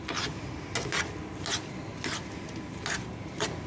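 Metal spoon stirring raw mango pieces through an oily spice mix in a steel bowl, with about seven short scrapes and clinks of the spoon against the bowl.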